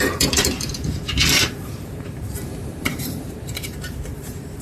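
Plastic model-kit parts trees being handled: light clicks and rattles of thin plastic sprues knocking together and sliding over the desk, with one louder rustle about one and a half seconds in.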